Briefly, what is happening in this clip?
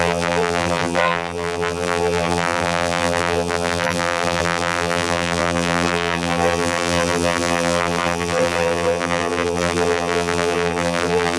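Cat 340F UHD high-reach demolition excavator working under load, its Cat C9.3 diesel and hydraulics running with a steady whine, while its jaw breaks concrete from a building's upper floors.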